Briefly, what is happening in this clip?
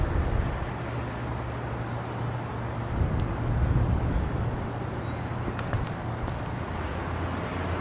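A low, steady rumble, with a faint high thin whine above it through roughly the first two-thirds.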